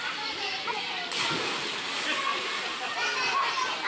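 Pool water splashing and sloshing as people swim, under a steady mix of overlapping voices and shouts from the swimmers, with one sharper noise just over a second in.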